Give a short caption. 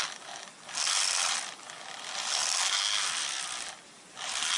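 Small hand-held electric motor tool spinning a model locomotive wheel in a cleaning jig, whirring in several spurts that wind up and down in pitch, with a scraping hiss as the wheel tread is polished with metal polish.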